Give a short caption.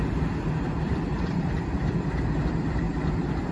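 ALCO WDM3D diesel locomotive's engine running steadily while stationary, with a deep chugging rumble.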